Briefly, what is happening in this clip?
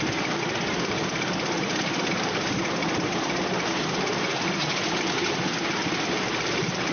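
Steady rattle and clatter of a miniature steam railway train under way, heard from a passenger seat just behind the locomotive: the small-gauge wheels running over the track together with the working miniature steam locomotive.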